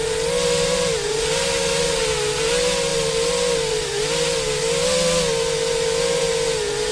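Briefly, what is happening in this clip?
FPV racing quadcopter's brushless motors and propellers whining, the pitch rising and falling constantly as the throttle is worked in low, swooping flight.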